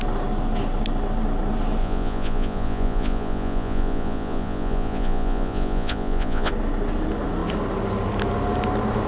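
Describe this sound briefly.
Mercedes-Benz Citaro city bus's rear-mounted engine idling steadily, with a few sharp clicks.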